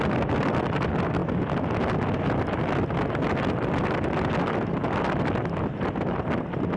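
Wind buffeting the microphone, mixed with the running engine of a Philippine motorcycle-and-sidecar tricycle riding along at speed: a loud, steady rush.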